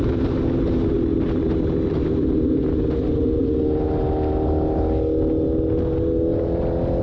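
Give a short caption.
Sport motorcycle engine running steadily at highway speed, with wind rushing over the microphone.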